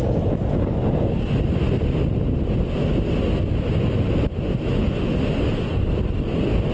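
Steady wind rushing and buffeting over a GoPro's microphone in paraglider flight.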